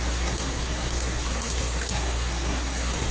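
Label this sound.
computer mouse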